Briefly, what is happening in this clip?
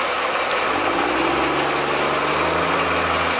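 Low-floor Flexity Outlook streetcar rounding the tight loop curve.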